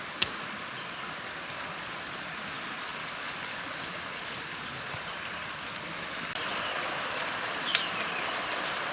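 Outdoor ambience with a steady hiss that grows a little louder later on. Birds give a few short, falling high whistles. A few sharp snaps from bare feet on dry twigs and leaf litter stand out, the loudest near the end.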